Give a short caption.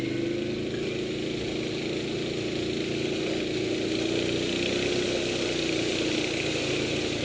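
Motorcycle engine running at low speed on a rough dirt track, its pitch rising and falling as the throttle is opened and closed.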